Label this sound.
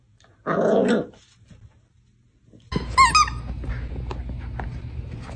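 dog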